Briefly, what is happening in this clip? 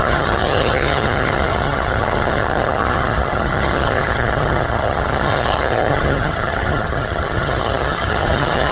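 Steady road noise of a car on the move.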